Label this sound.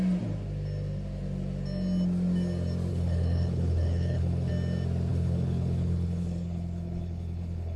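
car engine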